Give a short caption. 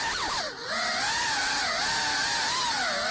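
Brushless motors and 3.5-inch propellers of a GEPRC CineLog35 cinewhoop FPV drone whining in flight, heard from its onboard camera, the pitch wavering up and down with the throttle.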